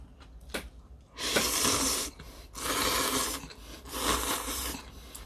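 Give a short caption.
A person slurping stir-fried ramen noodles off chopsticks.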